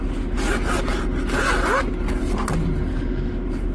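Rubbing and rustling of a diamond painting canvas being handled and shifted against its board, with one sharp click about two-thirds of the way through.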